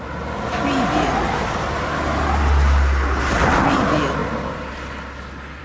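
Road traffic: a steady wash of vehicles with a deep rumble, swelling as one passes close and loudest about two and a half seconds in, then fading.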